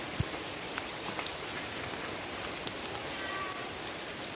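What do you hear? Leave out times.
Steady rain falling, a hiss with scattered sharp drop ticks on nearby surfaces.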